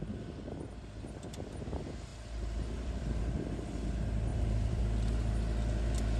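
An old open-top jeep's engine running as it drives through a shallow river, with water splashing around its wheels. The sound gets louder a few seconds in as the jeep comes closer.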